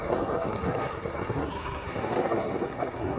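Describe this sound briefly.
Zip-line trolley running along the steel cable with wind rushing over the microphone, a steady rush that grows louder as the ride picks up speed.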